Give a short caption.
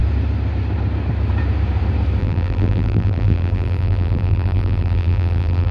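Wind buffeting the microphone in a steady, deep rumble, mixed with the fading noise of a passing express train as it draws away down the track.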